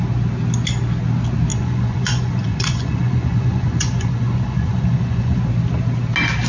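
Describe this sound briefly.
Scattered light clicks and taps of a fork and a plastic serving spoon against a ceramic bowl and plate as spaghetti is lifted and served.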